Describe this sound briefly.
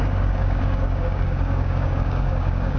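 Light propeller aircraft's engine and propeller running close up, on the runway for takeoff.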